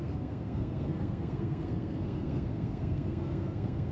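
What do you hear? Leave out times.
Steady cabin noise inside a Boeing 747-400 on approach with flaps extended: a loud, even rumble of engines and rushing air.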